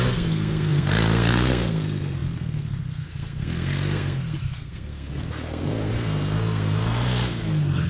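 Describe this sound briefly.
Kawasaki KLX 140L dirt bike's single-cylinder four-stroke engine, fitted with a new exhaust pipe, revving up and down as it is ridden.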